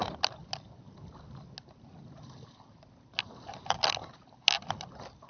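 A landed striped bass and its multi-armed umbrella rig being handled on a plastic kayak: about ten irregular sharp knocks and clicks, bunched together in the second half, over a low steady rumble.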